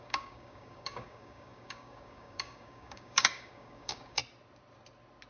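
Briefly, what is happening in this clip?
Torque wrench clicking on the valve body bolts of a 4L60E transmission: sharp, irregular metallic clicks in short strokes.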